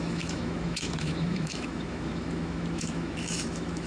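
A person chewing and smacking food close to the microphone, with a few sharp wet mouth clicks, the loudest about a second in and more around three seconds in. A steady low hum runs underneath.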